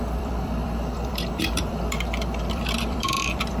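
Light clicks and taps of small diecast toy pieces, a pickup truck and car trailer, being handled and fitted together, with a short rattle about three-quarters of the way through.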